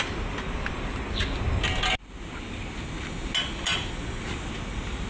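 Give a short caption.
A steel wrench clinking against the track roller mounting bolts of a Komatsu D85SS bulldozer undercarriage as they are fitted and tightened.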